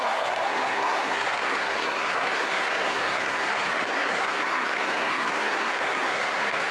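Audience applauding, steady clapping that holds at an even level throughout.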